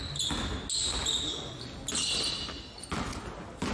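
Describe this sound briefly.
Basketball bouncing on a hardwood gym floor during a dribble, pass and cut drill, with many short sharp thuds and sneakers squeaking on the court.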